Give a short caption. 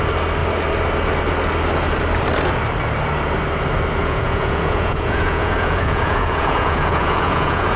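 Motor scooter being ridden along a road: a steady low engine drone under road and wind noise, with other traffic around.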